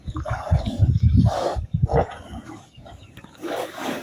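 Herd of water buffaloes swimming close together in a water tank, making a few short, faint animal sounds over a low background.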